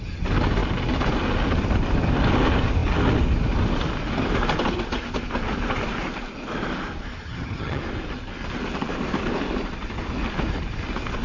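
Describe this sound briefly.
Pivot Firebird enduro mountain bike descending a dirt singletrack: knobby Continental Kryptotal tyres rolling over dirt and roots, with the frame, chain and suspension rattling and knocking over bumps. The noise swells and eases with speed and terrain, with frequent sharp knocks throughout.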